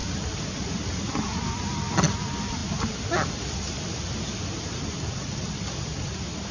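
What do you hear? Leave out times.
Steady outdoor background hiss.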